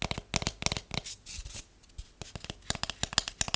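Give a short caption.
Fast fingernail tapping on a hollow cardboard tube.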